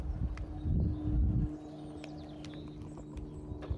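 A low rumbling thump on the microphone about half a second in, then faint outdoor background with a few thin, high bird chirps.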